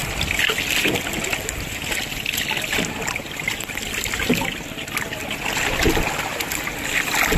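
Water sloshing around a small wooden boat, with several short splashes or knocks over a steady noisy background, the loudest near the end.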